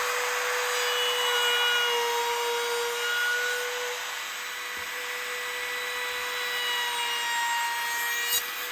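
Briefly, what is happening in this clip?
Compact trim router running at a steady high whine while it cuts a profile along the edge of a wooden window sill.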